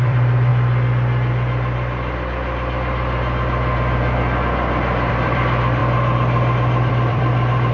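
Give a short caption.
Tractor-driven FOGO 27 kVA PTO generator running with a steady low drone.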